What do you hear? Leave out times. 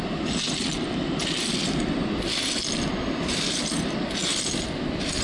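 Surf and wind noise on the microphone, with footsteps over shell-strewn sand.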